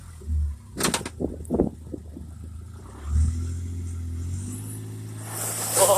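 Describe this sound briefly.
Kawasaki Mule Pro FXT side-by-side's three-cylinder engine running steadily as it tows a sled over snow.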